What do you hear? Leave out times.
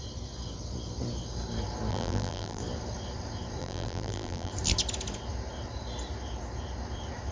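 Insects chirping in an even, repeating pulse, over a low steady outdoor rumble. There are a few sharp clicks.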